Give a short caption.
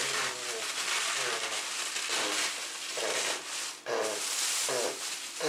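Thin plastic bag crinkling and rustling steadily as a hand rummages in it.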